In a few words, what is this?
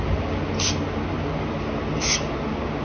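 clicks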